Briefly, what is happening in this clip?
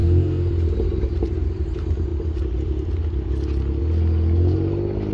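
Quad bike (ATV) engine running under way on a dirt track.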